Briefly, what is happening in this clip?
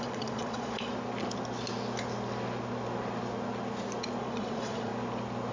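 Steel lock pick clicking and scraping against the pins inside a brass Brinks padlock full of spool pins, during single-pin picking under light tension.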